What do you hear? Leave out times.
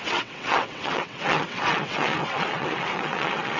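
Automatic car wash working on a truck.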